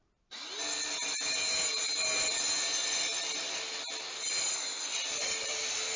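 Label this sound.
circular saw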